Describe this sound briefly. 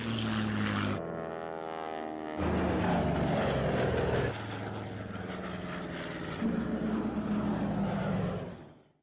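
Piston-engine propeller aircraft running in flight, heard in a string of short cut-together clips.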